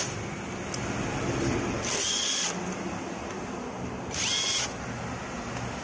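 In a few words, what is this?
power driver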